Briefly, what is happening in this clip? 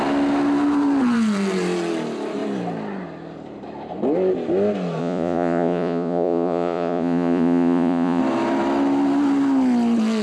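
Hillclimb race cars accelerating flat out up a mountain road, one after another. Each engine's pitch climbs steeply and drops sharply again and again as it shifts up and lifts off for corners, with a few sharp pops on the overrun.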